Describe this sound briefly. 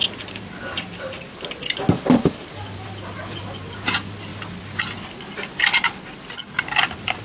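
Combination pliers working the thin sheet metal of a galvanized light-steel hollow section: scattered metallic clicks and scrapes.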